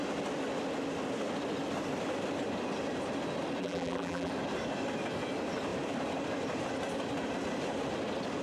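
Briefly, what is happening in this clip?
Norfolk Southern freight train's open-top hopper cars rolling past close by: a loud, steady rumble of steel wheels on the rails.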